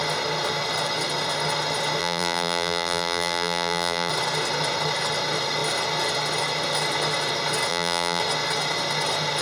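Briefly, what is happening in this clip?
Large drill press running steadily, its motor and belt drive giving a constant multi-toned whine, while a twist bit bores through a wooden disc.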